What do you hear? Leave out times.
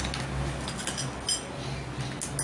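Light clicks and taps of whole dried cloves and loose herbs dropped by hand into a plastic shampoo bottle.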